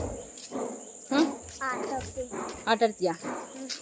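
Insects in the surrounding vegetation giving a steady, unbroken high-pitched drone.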